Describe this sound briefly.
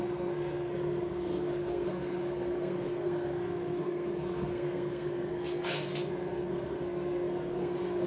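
Steady low mechanical hum with one held tone.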